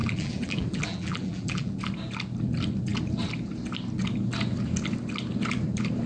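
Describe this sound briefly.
A Shih Tzu lapping water from a bowl.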